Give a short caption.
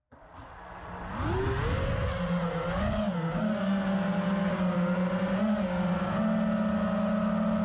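FPV quadcopter's brushless motors whining as it flies, the pitch swooping up and down with the throttle.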